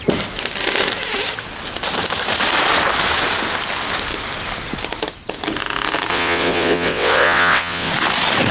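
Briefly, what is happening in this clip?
Leafy kapok branches rustling and cracking as they are broken off the tree.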